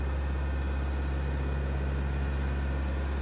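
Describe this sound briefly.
JCB skid steer's diesel engine running steadily as the machine drives along.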